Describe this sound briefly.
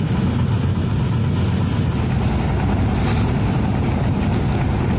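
Motorboat engine running steadily, heard from on board as the boat moves through the water.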